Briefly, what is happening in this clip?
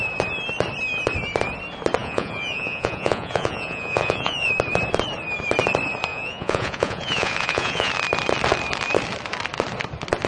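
Fireworks going off in a rapid, uneven string of sharp bangs and pops, with short high whistling chirps sounding throughout.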